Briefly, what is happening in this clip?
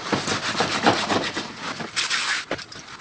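Wire brush scrubbing the old drill's metal gears wet in a tray of cleaning liquid.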